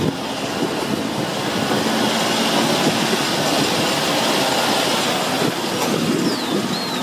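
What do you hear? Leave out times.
Rumble of a vehicle driving slowly over a rough unpaved street, heard from inside the cabin, with the engine running and the body and suspension rattling and knocking over the bumps.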